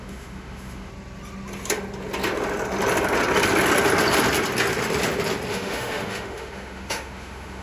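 Large steel-framed sliding gate rolling along its track on its wheels, pulled by hand: a rattling rumble that builds, peaks and fades over about four seconds. A sharp click comes just before the rolling starts and another near the end.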